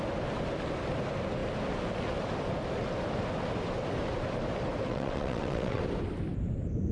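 Rushing river water: a steady, loud roar of flowing water, with wind buffeting the microphone. About six and a half seconds in, the high hiss falls away and a duller low rumble remains.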